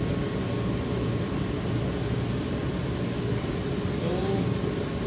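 Steady ventilation and machinery hum filling a ship's engine control room, with a thin, constant whine above it.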